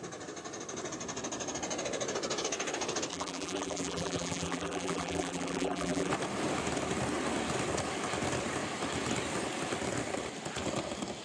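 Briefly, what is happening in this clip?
Gauge 1 model train running along the garden railway track with a dense, rapid clatter.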